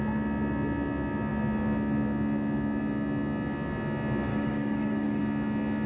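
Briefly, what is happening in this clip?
Jet airliner cabin drone in flight: the steady hum of the turbofan engines and airflow heard from inside the cabin.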